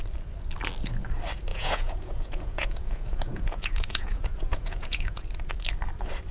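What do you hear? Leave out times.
Close-miked chewing of a flaky taro-paste pastry: many small, irregular crunches and wet mouth clicks.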